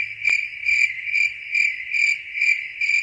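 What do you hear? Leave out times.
Insect chirping.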